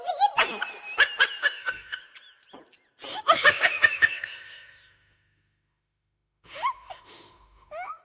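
Children laughing in two fits of giggling over the first five seconds, then falling quiet.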